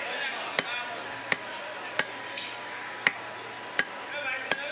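Knife chopping through beef fat onto a wooden chopping block: six sharp knocks at a steady pace, about one every 0.7 seconds.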